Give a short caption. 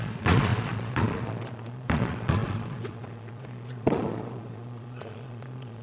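A basketball bouncing on a hardwood gym floor during dribbling and shooting drills. Irregular sharp thuds ring on in the big hall, some coming in quick runs of two or three.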